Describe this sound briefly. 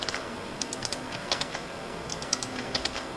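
Computer keyboard keys and mouse buttons clicking sparsely and irregularly, one or two light taps at a time, over a faint steady hum.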